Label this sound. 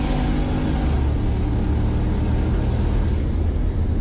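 truck engine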